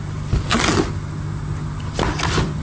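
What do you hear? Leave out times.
Glossy paper catalogues being handled and shuffled in a cardboard box: irregular rustles and light knocks of paper and card. A steady low hum runs underneath.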